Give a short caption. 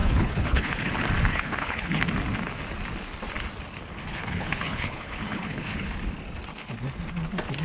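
Wind rumbling over an action camera's microphone and knobby tyres running on a dirt trail as a mountain bike rides singletrack.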